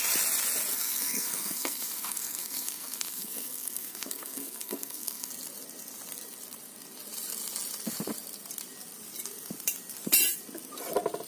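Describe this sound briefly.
Marinated chicken sizzling as it grills over hot charcoal, a steady hiss.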